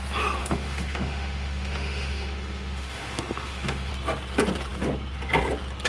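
A steady low hum with a few light knocks and clicks scattered through, and some brief faint sounds near the middle and end.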